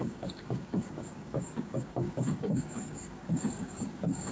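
A pen writing letters on a board: a string of faint, short, scratchy strokes.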